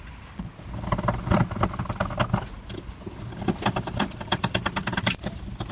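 Small screwdriver driving small wood screws through the mounting tabs of a microwave turntable motor into a wooden base: irregular scratchy clicks and ticks, the sharpest about three and a half seconds in.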